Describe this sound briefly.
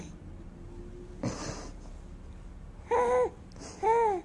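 Infant's happy vocal sounds.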